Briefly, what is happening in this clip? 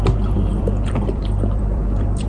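A man chewing forkfuls of instant cup noodles.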